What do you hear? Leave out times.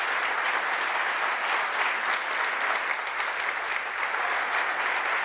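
Audience applauding, a dense, steady round of clapping that holds without letting up for the whole half minute.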